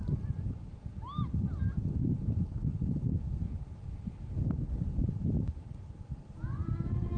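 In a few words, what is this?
footsteps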